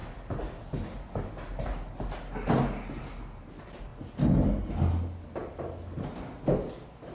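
Handling noises: a string of light knocks and clicks as things are moved about on a table, with two louder thumps, one about two and a half seconds in and a heavier one about four seconds in.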